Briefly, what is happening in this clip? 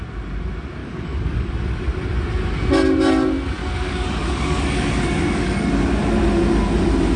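Long double-stack freight train passing close by, led by BNSF diesel locomotives.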